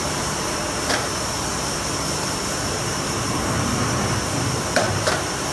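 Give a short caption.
Horizontal foam-cutting machine running steadily as its table carries a slab of memory foam through the cutter, with a continuous mechanical hum and hiss.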